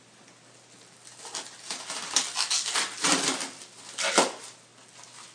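Plastic shrink wrap crinkling and tearing as it is pulled off a kit part. The sound is a run of crackling rustles starting about one and a half seconds in, with the sharpest crackle near the end.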